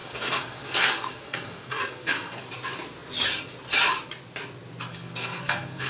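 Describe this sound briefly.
Stainless steel slotted spatula scraping and clinking against the bottom and sides of an aluminium pressure cooker while stirring a thick masala, in quick irregular strokes.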